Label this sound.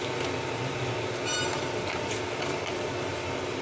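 paper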